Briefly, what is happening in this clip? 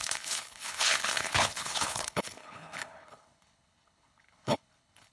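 Bubble wrap and plastic packaging crinkling and rustling as a spray paint can is unwrapped by hand.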